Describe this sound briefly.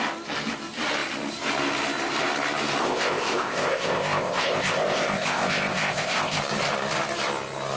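Radio-controlled 700-size helicopter (KDS Innova 700) flying aerobatics.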